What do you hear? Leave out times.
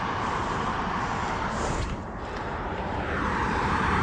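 Wind rushing over the microphone and tyre noise as a Kawasaki Z800 rolls along for a push-start, with no clear engine note.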